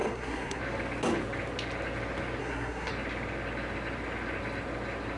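Steady hum of a DeltaWrap 200 DVD overwrapping machine running. Over it come a sharp knock about a second in and a few lighter clicks as wrapped plastic DVD cases are handled and stacked.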